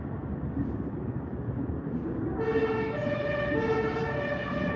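Two-tone emergency vehicle siren cutting in about two and a half seconds in, alternating between a lower and a higher tone about every half second, over a steady background rumble.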